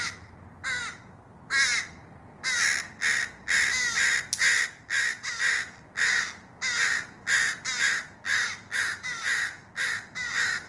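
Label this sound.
crow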